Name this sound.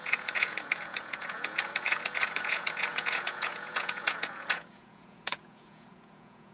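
marble lift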